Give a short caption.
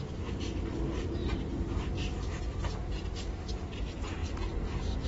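Fingers scraping and dabbing wet plaster paste in a small plastic cup and on a carved foam brick surface: a string of small, uneven scratchy ticks and scrapes over a steady low background rumble.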